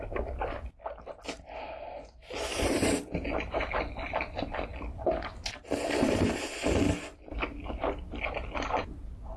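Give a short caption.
Close-miked mouth sounds of someone eating Buldak spicy stir-fried instant noodles.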